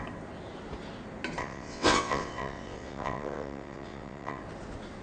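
A steel thali being set down inside a steel steamer pot, knocking and clinking against the pot and the trivet stand inside it: a few light metal knocks, the loudest about two seconds in.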